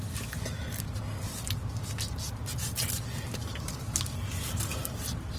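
Gloved hand pressing and working wet hydraulic cement into a gap between rocks, making soft, irregular squishing and scraping ticks close to the microphone, over a steady low hum.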